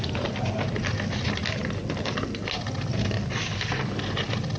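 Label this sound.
paper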